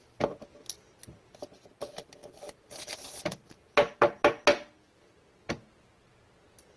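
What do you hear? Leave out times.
A trading card being handled and slid into a rigid clear plastic toploader: soft plastic rubbing and scraping with small clicks.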